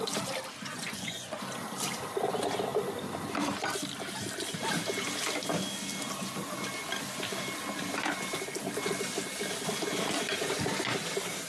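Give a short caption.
Kitchen tap running into a sink while dishes are washed by hand. Now and then there is a sharp knock or clink as a glass pot and pans are handled against the sink.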